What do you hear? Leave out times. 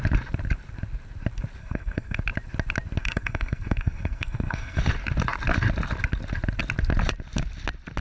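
Wind rushing and jostling on an action camera strapped to a running dog's back: a steady stream of rapid knocks, scrapes and rustles as the dog bounds, with sand spraying up from its paws.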